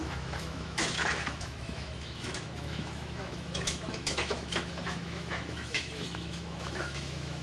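A steady low engine hum runs underneath people talking in the background, with a few sharp clicks and knocks.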